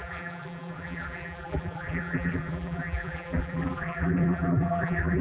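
A car alarm sounds with a repeating rising-and-falling warble. Irregular low rumbling bursts, loudest about two-thirds of the way in, come in over it.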